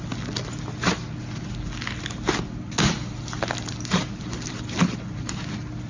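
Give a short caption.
Thick slime being stretched, pressed and folded by hand, giving irregular sticky pops and crackles.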